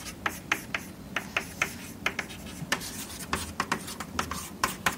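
Chalk writing on a chalkboard: a quick, irregular run of short taps and scratches as words are written out.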